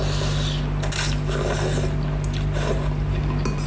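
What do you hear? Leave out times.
A person eating ramen noodles with a fork from a bowl: a few sharp clinks of the fork against the bowl.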